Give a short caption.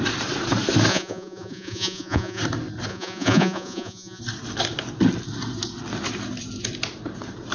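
Bubble wrap and plastic packaging crinkling and rustling as a boxed item is unwrapped and lifted out of a cardboard carton, with scattered knocks.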